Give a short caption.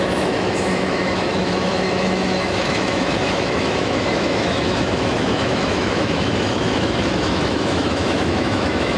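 BNSF double-stack intermodal train's well cars rolling past close by: a steady, loud rumble and clatter of steel wheels on the rails.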